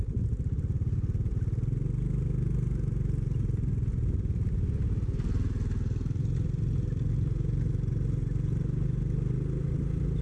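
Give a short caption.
Motorcycle engine idling with a steady rapid pulse.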